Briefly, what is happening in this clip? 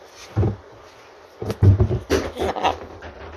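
Sneakers knocking against a closet shelf and dropping onto a hard floor: a soft thump.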